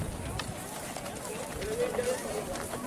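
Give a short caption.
Hooves of a group of Camargue horses moving together over dry, dusty ground, a steady rumble of hoofbeats. Voices shout and call over it.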